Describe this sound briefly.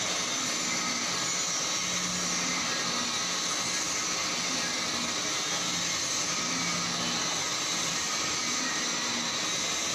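Large engine lathe running steadily while turning a heavy cast-iron sugar cane mill roll, a continuous even machine noise with a hum underneath.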